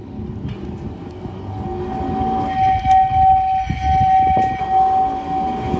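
Tosaden tram car 198 running round a tight curve. A steady high-pitched wheel squeal starts about two seconds in and stops just before the end, over a rumble that grows louder as the tram nears. A few sharp clunks come about halfway, as the wheels cross the rail joints.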